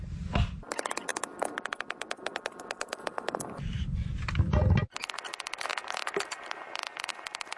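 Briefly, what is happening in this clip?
Machete blade working bamboo: sharp knocks and quick scraping strokes as the bamboo is split and shaved.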